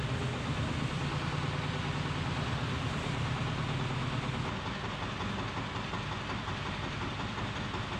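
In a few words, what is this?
diesel engine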